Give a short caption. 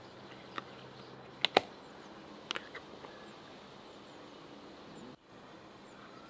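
Plastic lids being pressed onto large glass jars: a scattering of sharp clicks and knocks.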